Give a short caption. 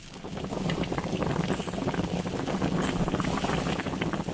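Seasoned fish-head broth boiling in a wok: a steady bubbling full of small pops, over a low steady hum.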